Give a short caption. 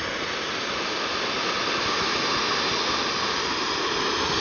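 Air hissing steadily out of the pressed-open push valve of an Intex Explorer K2 inflatable kayak's floor chamber as the chamber is squashed flat under a person's weight.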